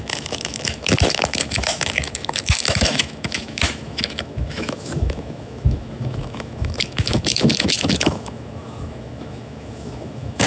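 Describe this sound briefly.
Toy packaging being torn open and crumpled by hand.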